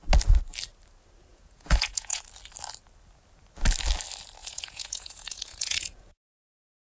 Squish from a pot of overcooked rice and a spoon.
Foley, Slosh, Squish, Wet